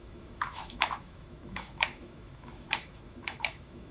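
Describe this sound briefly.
About a dozen light taps, mostly in quick pairs, from a small handled cup of cocoa powder being tapped to dust cocoa over chocolate truffles.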